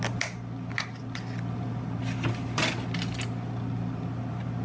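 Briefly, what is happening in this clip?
A few sharp clicks and taps from a small plastic sour cream side cup being handled over the burrito.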